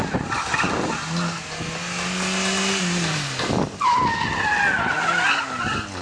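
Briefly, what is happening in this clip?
ZAZ Tavria hatchback with a 1.6 engine, on slick tyres, driven hard through an autoslalom: the engine revs climb and drop again and again as it accelerates and brakes between the cones, with tyres squealing in several of the turns.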